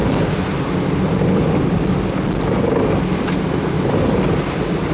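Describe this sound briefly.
Shiny PVC rain suit rustling and crinkling as the wearer moves, in quick repeated strokes, over a steady low hum of car cabin noise.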